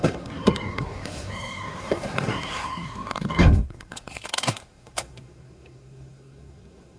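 Subaru Legacy B4's warning chime sounding in a repeating pattern of even tones with the driver's door open, ended by a loud thud of the door shutting about three and a half seconds in. A few sharp clicks follow as the key is turned and the dash lights up, then a faint low hum before the engine is started.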